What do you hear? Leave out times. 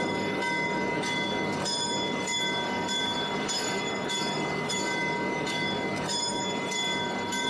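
Western Pacific EMD F-unit diesel locomotive moving slowly past.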